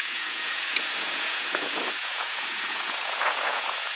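Steady outdoor background noise, an even hiss with no clear engine note, broken by one sharp click about a second in.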